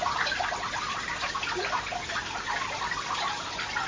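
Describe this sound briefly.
A faint, irregular patter of small ticks, like dripping water.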